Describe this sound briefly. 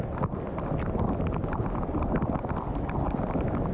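Wind buffeting the microphone: a steady, low rumbling noise.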